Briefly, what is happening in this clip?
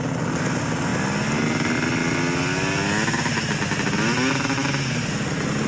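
Several dirt bike engines revving hard, their pitch rising and falling as they pull through deep mud.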